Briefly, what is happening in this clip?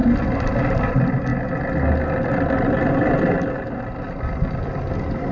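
Boat motor heard underwater.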